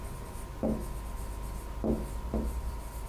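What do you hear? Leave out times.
A pen writing a word on a board surface: a few short, faint scratching strokes at uneven intervals, heard over a faint steady whine.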